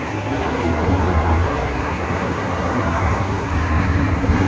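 A motor vehicle running nearby: a steady low engine drone with road noise, swelling slightly about a second in.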